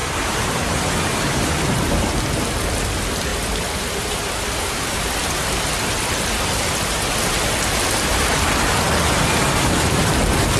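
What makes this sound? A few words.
ambient noise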